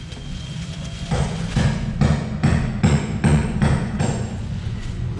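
Hammering: a run of regular blows, about two or three a second, starting up after a pause of about a second and a half.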